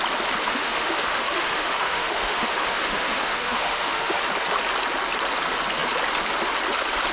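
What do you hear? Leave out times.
River water rushing and babbling steadily over rocks.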